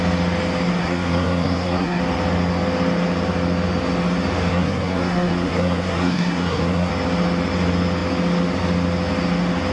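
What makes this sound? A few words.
jetfoil engines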